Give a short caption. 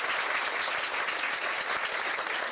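Audience applauding.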